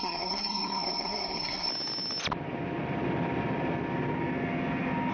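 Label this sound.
helicopter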